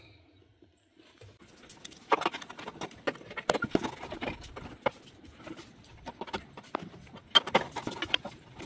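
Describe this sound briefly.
Scattered small clicks, knocks and rustles of hands handling a kiln thermocouple, its wires and ceramic insulator tube.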